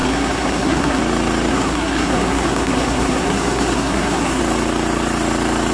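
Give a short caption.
Woodland Mills HM126 bandsaw mill's 14 hp gasoline engine running steadily under load as the band blade is pushed through a Douglas fir log.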